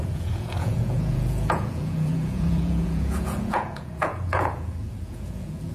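A spoon stirring and scraping a hot, sticky cocoa-and-milk-powder dough in a bowl, with a sharp clink about one and a half seconds in and three more close together around three and a half to four and a half seconds in. A steady low hum runs underneath.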